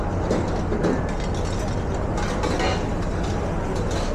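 Restaurant kitchen line during service: metal utensils clinking and scraping against pans in scattered clatters, with a denser run of rattling about two and a half seconds in, over a steady low hum of kitchen extraction and burners.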